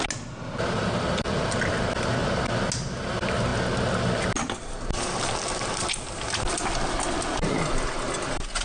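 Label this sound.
frying eggs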